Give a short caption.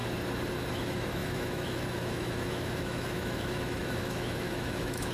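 Steady hum and hiss of running laboratory machinery.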